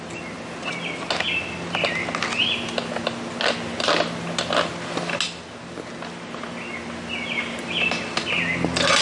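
Scattered clicks and knocks of a Lone Wolf hand climber's aluminum seat section being strapped onto a small tree trunk, with a cluster of knocks near the end. Birds chirp a few times over a faint steady low hum.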